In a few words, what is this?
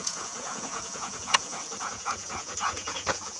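dog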